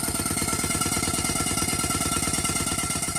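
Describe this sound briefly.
Model portable steam engine running on compressed air: the cylinder exhausts in a rapid, even beat as the flywheel turns.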